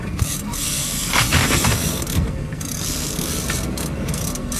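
Mechanical ratcheting clicks over the steady low hum of a boat motor.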